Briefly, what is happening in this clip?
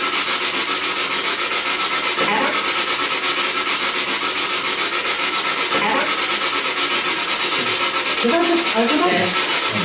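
SB7 spirit box sweeping through radio stations: a steady hiss of static chopped into rapid, even pulses.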